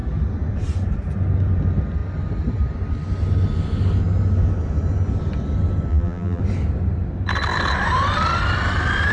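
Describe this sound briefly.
Low outdoor rumble with a single click.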